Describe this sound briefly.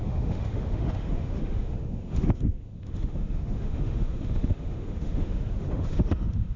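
Wind rushing over the camera microphone of a downhill mountain bike at speed, over a steady rumble of knobby tyres on a dirt and gravel trail, with repeated sharp knocks and rattles as the bike hits bumps.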